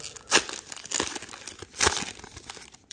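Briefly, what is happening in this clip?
A trading-card pack wrapper being torn open and crinkled by hand.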